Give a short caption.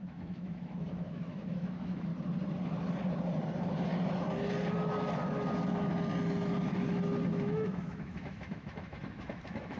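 Steam locomotives. First comes loud steam hissing.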